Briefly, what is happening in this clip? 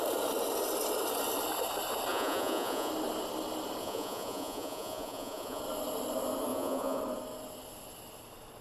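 Smoke-burst effect.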